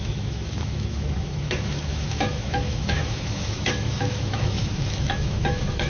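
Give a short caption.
Chopped onions and green chillies sizzling as they fry in oil in a nonstick kadai, with scattered sharp clicks and pops over the steady frying noise.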